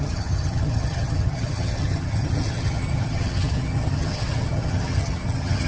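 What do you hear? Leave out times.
CN diesel-electric freight locomotives rolling past close by: a steady low engine drone with rail and wheel noise over it.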